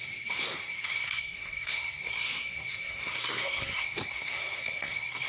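A basin of small salted lòng tong fish (rasbora) being mixed by gloved hands: a wet, gritty rustling of fish and salt, with a few sharp clicks and knocks as the hands and fish hit the plastic basin. A steady high-pitched tone sounds throughout.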